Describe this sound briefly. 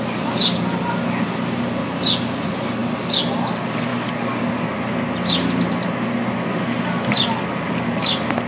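A small bird chirping over and over.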